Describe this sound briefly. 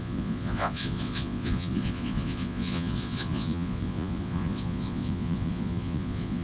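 Graphite pencil scratching on paper in short, irregular sketching strokes.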